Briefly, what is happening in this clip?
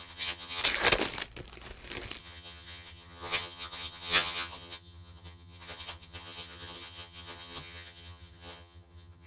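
Foil wrappers of 2017 Donruss Elite Football card packs crinkling and tearing as they are peeled open by hand, in irregular bursts with several louder rips spread through.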